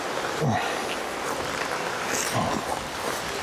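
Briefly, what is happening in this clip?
Rain coming down, a steady hiss that grows louder as the shower builds. A few light knocks come as the hive is handled and closed.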